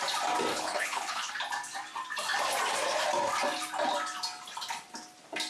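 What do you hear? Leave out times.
Water poured from a small jug into an orchid pot of bark held over a plastic bowl, splashing and trickling through into the bowl.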